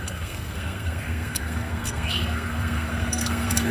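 Low steady hum with a few faint, light clicks; a faint steady tone joins about a second in.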